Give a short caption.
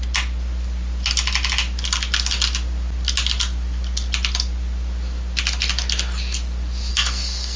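Typing on a computer keyboard.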